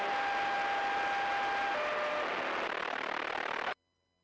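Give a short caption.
Two-way radio breaking squelch on a noisy transmission.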